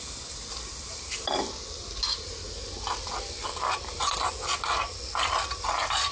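Metal spoon stirring cornflour and water in a clay bowl, scraping and clinking against the sides. It starts with a couple of single clinks, then turns to quick repeated strokes over the second half.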